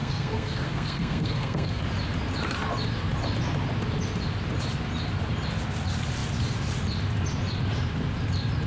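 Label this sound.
bird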